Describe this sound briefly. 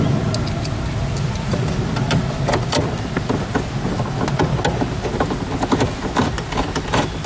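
Scattered small clicks and taps of a screwdriver and screws against plastic dashboard trim as bracket screws are fitted.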